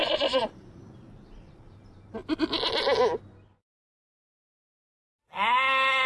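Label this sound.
goat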